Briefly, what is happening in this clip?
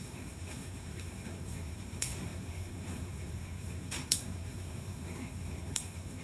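Chopsticks clicking against a glass mixing bowl while stirring a stiff flour, water and spring onion dough.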